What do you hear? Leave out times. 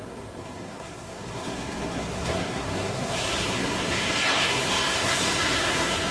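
Antique sawmill's saw cutting a log on the carriage.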